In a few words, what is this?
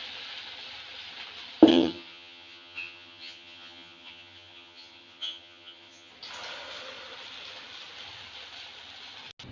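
deep frying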